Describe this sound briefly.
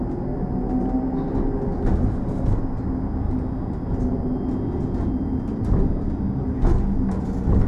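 Interior of a SOR EBN 9.5 electric bus under way: steady road rumble that builds as the bus gathers speed.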